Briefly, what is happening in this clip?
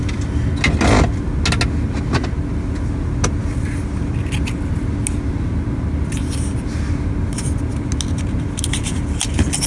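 Handling of a Benchmade 535 Bugout folding knife and its cardboard box.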